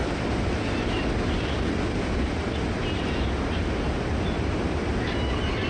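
Wind buffeting the microphone, a steady low rumbling rush, with a few faint short high chirps, most clearly near the end.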